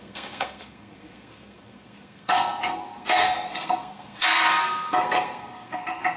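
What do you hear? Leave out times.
A metal wrench clanking against the concrete floor and brass pipe fittings while a hex nipple is screwed into an elbow: a run of sharp metallic clanks with brief ringing, about eight in all.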